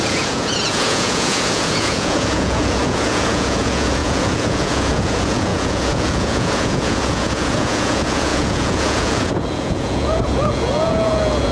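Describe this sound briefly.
Wind buffeting the microphone over the rush and splash of sea water around a boat.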